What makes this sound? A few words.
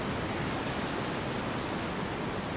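ocean surf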